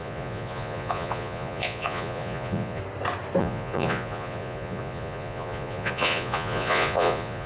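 Irregular wooden knocks as chillies, shallots and garlic go into a wooden mortar (cobek), then quicker clusters of knocks as the wooden pestle (ulekan) starts pounding and crushing them for sambal.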